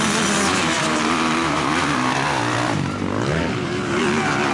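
Several motocross bikes' engines racing, the revs rising and falling as the riders accelerate, shift and back off.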